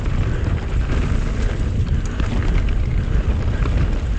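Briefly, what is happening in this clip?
Wind buffeting an action camera's microphone while a mountain bike rides down a trail, with frequent short knocks and rattles from the bike over rough ground.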